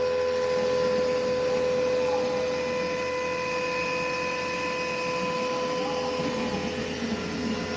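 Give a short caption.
Langmuir Systems MR-1 CNC mill cutting mild steel with a carbide end mill spinning at about 5,000 RPM: a loud, steady spindle whine over a constant hiss from the mist coolant system.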